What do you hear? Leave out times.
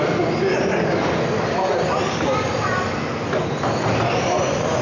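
Several 1:10 RC touring cars racing, their electric motors whining high and rising and falling in pitch as they speed up and slow down, over voices echoing in the hall.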